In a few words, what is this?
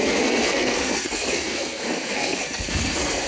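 wind and snowboard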